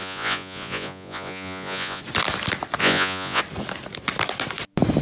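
Bulldog puppy chewing and scrabbling at egg-crate foam and a plastic wipes packet: an irregular run of crinkling, crunching clicks, loudest a little past the middle. It stops abruptly near the end, and a low steady hum follows.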